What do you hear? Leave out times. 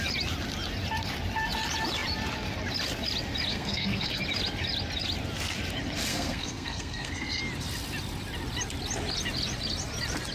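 Birds chirping and calling over a steady outdoor background noise, with many short chirps repeating throughout.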